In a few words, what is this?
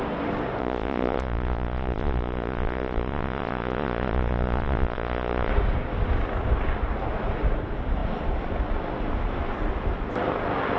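helicopter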